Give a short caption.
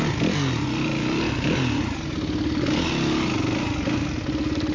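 Enduro dirt bike engine running.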